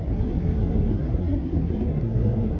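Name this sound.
wind noise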